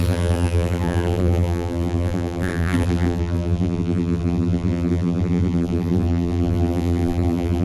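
Kawasaki Heavy Industries C151 metro train's sliding doors closing, with a falling sweep of sound as they move and a thud about two and a half seconds in as they shut. After that comes the steady hum of the train standing at the platform.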